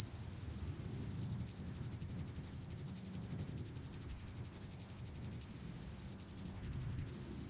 Summer night ambience near Moscow
Summer night near country house in Russia. Cicadas, planes overhead. July 2012
ZOOM H2n MS mode. Sorry I didn't cut the handling noise.
nature, cicadas, suburbs, ambience, summer, moscow, russia, night, insects, field-recording, plane